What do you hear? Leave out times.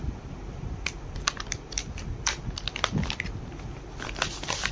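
Plastic fish-food packet being handled, crinkling.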